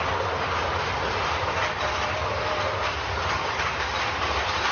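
Big Thunder Mountain Railroad mine-train roller coaster running along its track: a steady low rumble of the wheels with rattling clatter, and a faint brief whine about one and a half seconds in.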